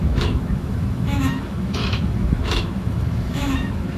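Rope hammock creaking faintly as it sways: five short creaks, roughly one a second.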